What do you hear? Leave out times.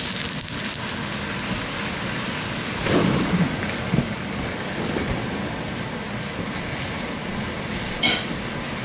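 Chicken sizzling in a hot skillet.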